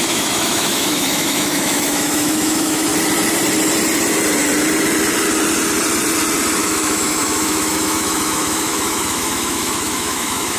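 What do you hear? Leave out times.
Single-cylinder diesel engine of a walk-behind hand tractor converted into a mower, running steadily as its cutting deck clears undergrowth.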